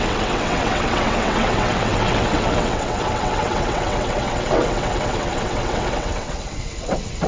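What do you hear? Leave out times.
Car engine idling under a steady hiss.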